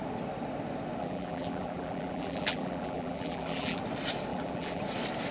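Steady low hum of a parked car's running engine and ventilation, heard inside the cabin. A single sharp click comes about two and a half seconds in, followed by a few fainter clicks and rustles.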